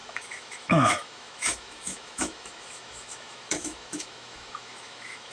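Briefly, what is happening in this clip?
Small handling sounds from painting with a thin paintbrush on paper: scattered faint clicks and taps.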